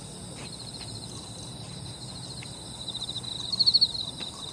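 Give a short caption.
Night insects such as crickets chirping in summer grass: a continuous high, rapidly pulsing trill.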